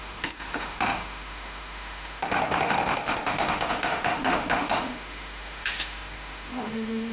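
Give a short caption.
Wooden spatula stirring and scraping spiced rice with tomatoes in a kadhai, over a steady sizzle of frying.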